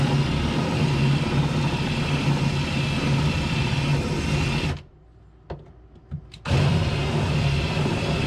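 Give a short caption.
Cordless drill with a step drill bit running steadily under light pressure, drilling the heads off old pop rivets in a steel floor plate.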